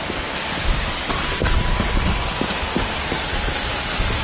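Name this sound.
footsteps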